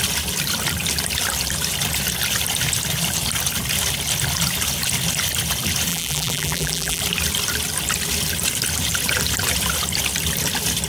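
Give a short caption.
Steady, quiet trickle of running water.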